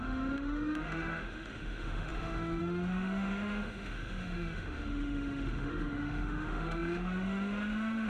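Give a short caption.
McLaren 12C's twin-turbo V8 heard at the rear of the car, its pitch climbing and falling as the car accelerates and slows through bends. The pitch jumps abruptly several times at gear changes, over steady wind and tyre noise.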